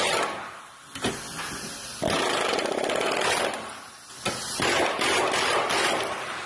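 Power chisel hammering against the steel bush housing of a car suspension arm in several bursts with short pauses between them, cutting out the old bush so polyurethane bushes can be fitted.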